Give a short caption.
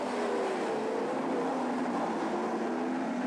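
Several 410 sprint cars' V8 engines racing together on a dirt oval, their pitch rising and falling continuously, with sharp drops a few times.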